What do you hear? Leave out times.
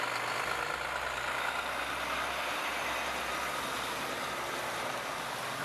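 Heavily loaded Volvo tractor unit's diesel engine running steadily as the truck pulls slowly away, towing a large steel tank on a low-loader trailer.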